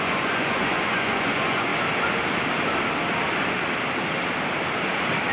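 Large waterfall: a steady, dense rush of falling water and spray.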